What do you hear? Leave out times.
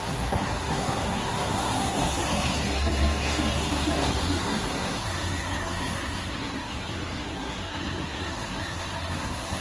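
Road traffic: cars passing one at a time on wet pavement, their tyres hissing.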